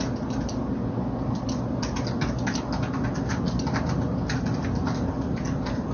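Keys of an RGB gaming computer keyboard clicking as they are pressed, in a faint, irregular run of quick clicks that thins out near the end.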